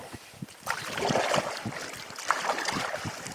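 Canoe paddle strokes splashing and swishing through river water, with wind noise on the microphone; the sound swells louder about half a second in.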